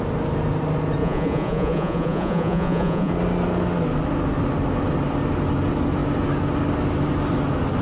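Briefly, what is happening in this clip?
Cabin sound of a 1990 Toyota Camry LE's V6 running under way, with engine hum and road noise.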